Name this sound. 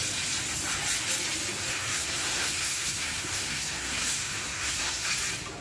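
hiss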